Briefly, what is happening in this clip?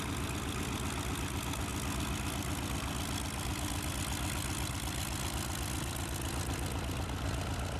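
Grumman F8F Bearcat's Pratt & Whitney R-2800 radial engine running at low power while taxiing, a steady deep propeller-driven rumble with a fast even pulse.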